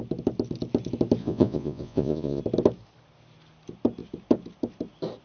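Hands drumming rapidly on a folding table top in a drumroll lasting about three and a half seconds, then stopping, followed by a few scattered knocks and taps.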